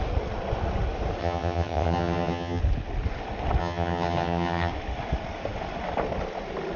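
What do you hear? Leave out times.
Specialized Turbo Levo electric mountain bike ridden over a dirt trail: continuous rumble and rattle from tyres and frame, with wind buffeting the action-camera microphone and a few sharp knocks.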